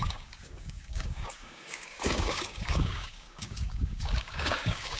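A hooked black crappie thrashing and splashing at the water's surface as it is reeled in beside the boat, in irregular bursts, loudest about halfway through.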